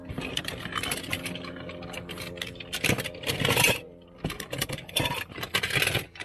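Small diecast and plastic toy cars clicking, clattering and scraping against each other as hands rummage through a cardboard box of them, with a steady low hum underneath.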